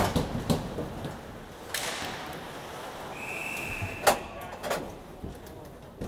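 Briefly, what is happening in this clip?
Ice hockey play: a quick run of sharp clacks of sticks and puck on the ice.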